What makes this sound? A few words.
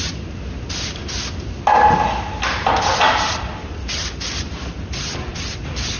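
spray can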